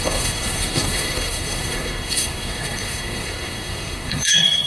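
A small steel screw is dropped into a stainless steel magnetic parts tray about four and a half seconds in, giving one sharp clink and a clear metallic ring that lasts a couple of seconds. Before that come faint small clicks of a screwdriver backing the screw out of the rifle.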